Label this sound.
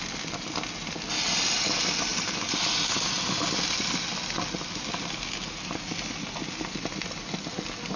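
sizzling food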